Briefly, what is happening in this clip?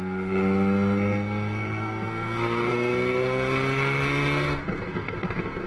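Exhaust of a 2017 facelift Audi S3 (8V) and its turbocharged 2.0-litre four-cylinder, heard at the rear tips while driving: the revs climb through several pulls and drop away between them.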